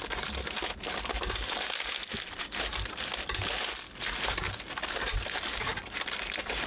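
Crinkling and rustling of a plastic poly mailer bag being handled and snipped open with scissors, a dense run of small crackles.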